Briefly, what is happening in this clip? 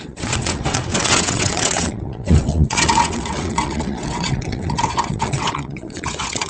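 Handling of plastic food-storage boxes and a plastic packet of raisins: a lid pressed and clicked onto a box, the packet crinkling as it is handled.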